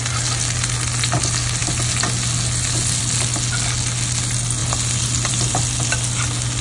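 Butter and olive oil sizzling steadily around blueberry oat pancakes in a frying pan, with light clicks and scrapes from a metal slotted spatula as the pancakes are turned over.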